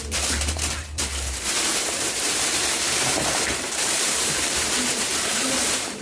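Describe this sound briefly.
Plastic bag rustling and crinkling as leftover shredded cabbage is shaken out of it, with a few sharp clicks as it is picked up.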